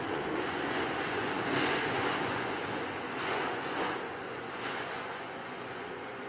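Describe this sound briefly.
Heavy demolition machinery running steadily, with a vehicle's reversing alarm beeping in three runs.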